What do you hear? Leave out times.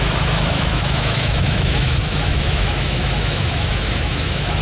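Outdoor background.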